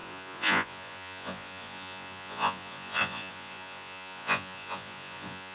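About seven sharp knocks and taps at uneven intervals, the loudest about a second in and another just past three seconds.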